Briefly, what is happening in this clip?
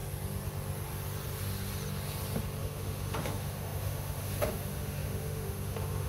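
Knapsack sprayer's pump motor running with a steady low hum while the lance sprays.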